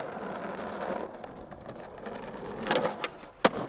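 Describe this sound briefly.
Skateboard wheels rolling over rough concrete.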